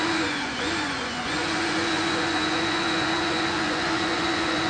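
Power drill spinning a metal stirring rod in a can of Plasti Dip, giving a steady motor whine. Its pitch sags briefly about a second in, then holds steady.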